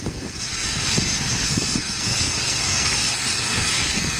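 Radio-controlled scale Bell 47 model helicopter running on the ground with its main rotor turning: a steady high-pitched engine and rotor noise that swells over the first second, over a rough low rumble of heavy wind buffeting the microphone.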